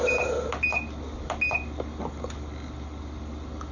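Giantex portable washing machine's control panel beeping as its Process button is pressed repeatedly to step through the wash programs: about four short high beeps, each with a light click of the button, in the first two seconds.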